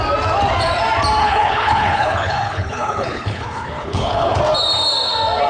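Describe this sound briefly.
Basketball bouncing on a gym floor under continuous shouting from players and spectators, echoing in the hall.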